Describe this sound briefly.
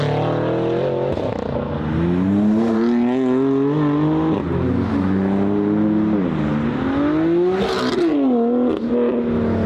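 Several BMW M cars accelerating hard, one after another. Their engine notes climb in pitch through the gears and drop back at each upshift, with a few sharp cracks in between.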